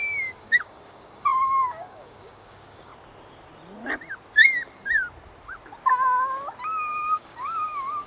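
Four-week-old golden retriever puppies whining and yelping: a string of short high-pitched whines, some sliding up or down in pitch, with a pause of a second or two in the middle.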